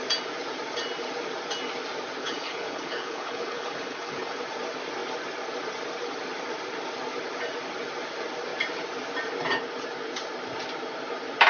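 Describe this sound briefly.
Potatoes frying in a covered pot on a kitchen stove: a steady sizzle and hum.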